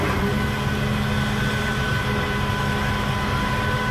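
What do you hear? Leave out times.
Demolition excavator's diesel engine and hydraulics running steadily, a constant hum with a steady whine, as its crusher jaws work the concrete of the building, with a few faint knocks of breaking concrete.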